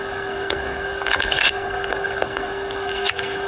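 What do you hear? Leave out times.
Handheld camera handling noise: scattered sharp clicks and knocks over a steady hum.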